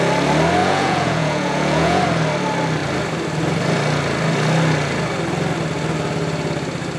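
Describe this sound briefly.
TaoTao scooter engine running steadily.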